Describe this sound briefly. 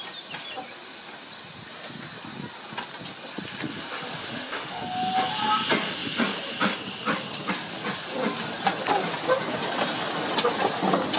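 GWR 4575 Class 2-6-2 prairie tank steam locomotive No.5541 moving slowly past.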